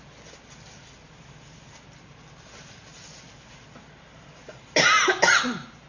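A woman coughs twice in quick succession about four and a half seconds in, with a napkin held to her mouth.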